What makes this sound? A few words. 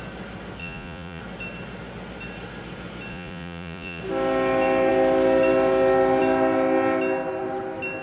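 train horn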